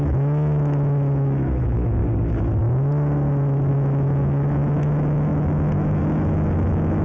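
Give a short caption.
Snowmobile engine running while riding.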